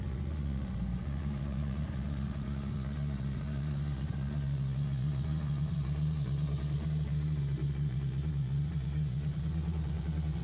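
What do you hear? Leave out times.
Small bus engine running steadily as the bus drives along, heard from inside the cabin.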